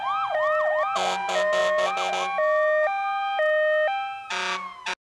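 Emergency vehicle sirens sounding together: quick rising yelps, a two-tone hi-lo wail and a long slowly rising tone. Harsh blasts come in the middle and again near the end, and it all cuts off suddenly about four and a half seconds in.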